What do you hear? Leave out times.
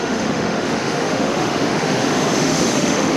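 Tama Toshi Monorail 1000 series straddle-type monorail train pulling into the station and running along the platform, a steady rushing run noise growing louder as it comes alongside.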